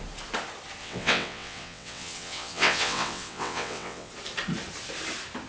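Sheets of paper rustling and small knocks of handling as a person sits down in a chair with papers and a tablet: a string of short, irregular rustles and clicks, the loudest about three seconds in.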